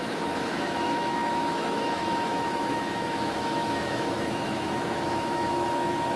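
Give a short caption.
Electric walk-behind drum floor sander, belt-driven with a dust-collection bag, running steadily as it sands an old solid-wood parquet floor down to bare wood: a loud, even grinding noise with a steady high whine.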